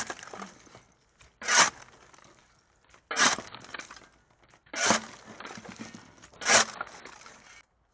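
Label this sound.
pickaxe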